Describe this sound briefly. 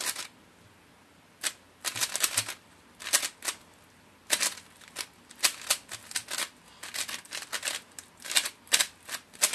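QiYi WuShuang 5x5 speedcube being turned fast by hand in a timed solve.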